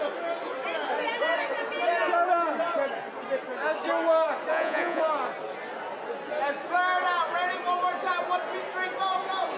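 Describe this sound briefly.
Many voices talking and calling out over one another: a pack of photographers shouting to the person they are photographing, the words mostly lost in the overlap.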